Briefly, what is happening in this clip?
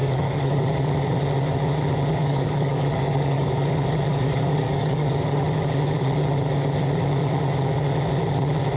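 Waste oil burner running steadily, its blower and flame giving a continuous rushing noise over a low, even hum.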